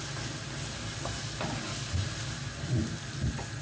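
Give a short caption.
Chopped tomatoes and garlic sizzling in olive oil in a frying pan while a wooden spoon stirs them, with occasional sharp knocks of the spoon against the pan.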